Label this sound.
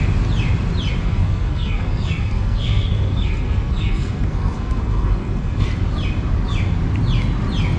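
cat eating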